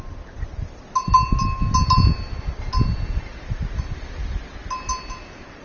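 A metal bell on a bull's neck collar clanking as the animal moves: a quick run of rings about a second in, one more near three seconds, and a couple about five seconds in. Beneath it are low thuds of hooves shuffling in dry straw and dirt.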